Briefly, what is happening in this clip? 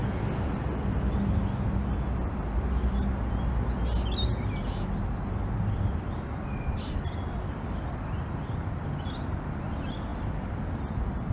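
Light rain falling steadily over a low rumble.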